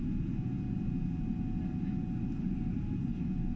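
Airliner cabin noise heard from inside the plane: a steady low rumble with faint, even engine whine tones above it, unchanging throughout.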